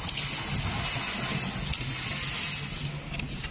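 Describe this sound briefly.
A few sharp plastic clicks and handling rattles as coaxial plugs are pulled from the back of a Jaguar XJ's metal-cased factory head unit.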